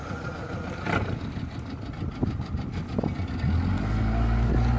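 Boat engine running, growing louder and steadier about three and a half seconds in as it speeds up, with a single knock against the boat about a second in.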